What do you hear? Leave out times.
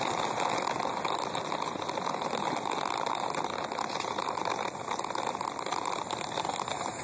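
Small wheels of a rolling pet carrier running over an asphalt driveway.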